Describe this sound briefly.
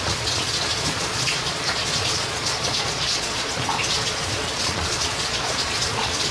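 Steady rain, a dense patter of drops, with a low rumble that swells and fades underneath and a faint steady hum.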